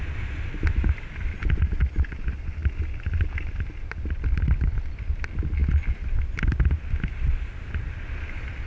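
Mountain bike running fast down a rough gravel forest trail, heard from a helmet-mounted camera. A steady rumble of tyres and wind is broken by frequent sharp knocks and rattles as the bike hits bumps and stones.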